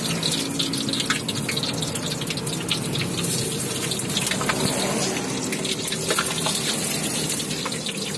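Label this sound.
frying oil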